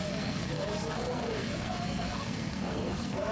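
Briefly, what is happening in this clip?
A pack of dirt-track racing go-karts with small single-cylinder engines, running together under a steady hum. Their pitches rise and fall in clusters as the karts throttle through the turns and pass by.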